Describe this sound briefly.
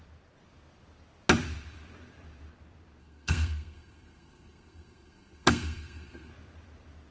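Aerial firework shells going off.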